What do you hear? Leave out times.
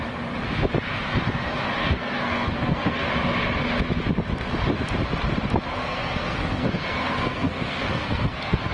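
Boeing 787-8 twin jet engines running at low taxi power, a steady whine under heavy wind buffeting on the microphone.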